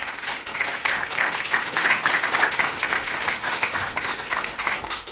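Audience applauding: a dense run of many hands clapping that ends near the close.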